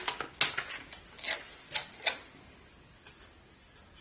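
Handling of paper stickers and a sticker sheet over a planner page: a handful of light, sharp clicks and paper taps in the first two and a half seconds, then quiet handling.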